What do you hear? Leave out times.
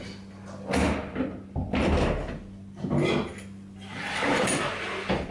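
A few scattered household knocks and thumps, like a door or cupboard being handled.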